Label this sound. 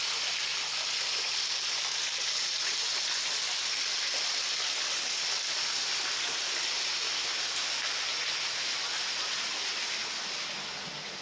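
water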